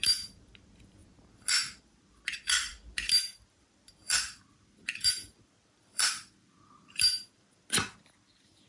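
Zippo 29828 Wood Mandala Toffee lighter's hinged lid being flipped open and snapped shut over and over, making the brass windproof lighter's metallic clink. There are nine sharp clicks, each ringing briefly, about one a second.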